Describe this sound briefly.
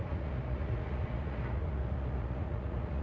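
A crew boat's marine diesel engines running steadily during a berthing manoeuvre, a continuous low drone.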